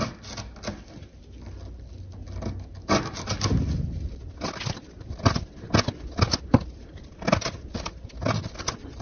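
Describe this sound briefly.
Folding knife blade slicing through 3/8-inch twisted sisal rope, one short sharp snip per cut.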